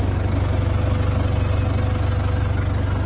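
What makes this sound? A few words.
tractor engine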